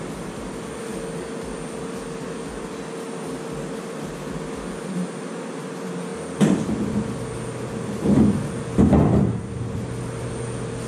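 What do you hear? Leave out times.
Large sheet-metal machine hood being handled and set down off to one side.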